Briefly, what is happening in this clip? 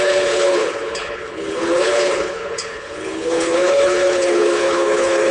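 Steam locomotive whistle (Ventura County #2) sounding a three-note chord in four long blasts with short breaks between them.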